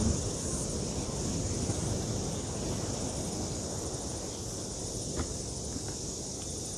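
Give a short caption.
Steady, high-pitched chirring of insects.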